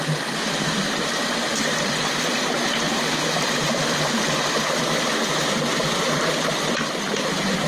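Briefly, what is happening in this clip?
A small creek trickling down over rock in little cascades.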